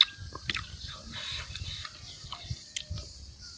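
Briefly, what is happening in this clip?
A person chewing and smacking while eating by hand, close to the microphone, with many small wet clicks.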